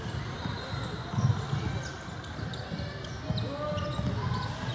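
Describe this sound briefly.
Basketballs bouncing on a hardwood gym floor during a game, with the voices of players and spectators in the gym.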